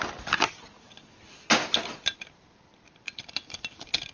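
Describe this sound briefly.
Hands handling a 1:64 Hot Wheels Monster Jam die-cast monster truck and its cardboard collector card: several short bursts of clicking, rattling and light crinkling as the toy and card are turned over and moved.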